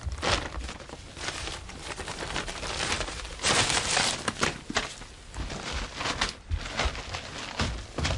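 Plastic bags and disposable overshoes crinkling and rustling as the overshoes are taken out of a case and pulled on over shoes, in irregular bursts with a louder run of crackling about three and a half seconds in.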